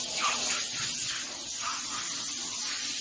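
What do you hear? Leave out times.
Compressed-air gravity-feed paint spray gun hissing steadily as it sprays paint onto a wall.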